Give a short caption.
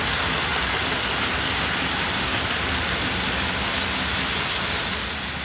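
OO gauge model diesel locomotive and its coaches running round the layout.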